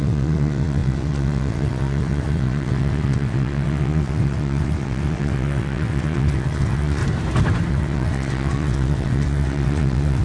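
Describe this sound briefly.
Cabin rumble inside a Boeing 777-300ER landing, with spoilers deployed: a steady low roar of GE90 engines, airflow and runway wheels.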